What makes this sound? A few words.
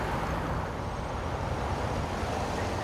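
siren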